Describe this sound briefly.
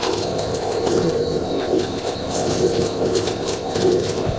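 Bagless upright vacuum cleaner running over carpet, its motor whine wavering in pitch as it is pushed back and forth.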